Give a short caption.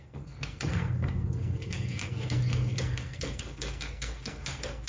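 Wooden pestle pounding and churning soaked rice in a steel pot: wet squelching and sloshing with dull knocks, the rice being ground by hand into dosa batter.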